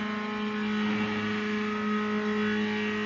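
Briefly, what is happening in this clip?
X-Carve CNC's Z-axis stepper motor jogging the router carriage down one inch.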